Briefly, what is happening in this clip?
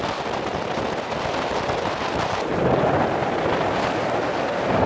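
Volcanic eruption with lava flowing.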